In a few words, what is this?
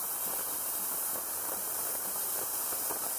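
firework fountain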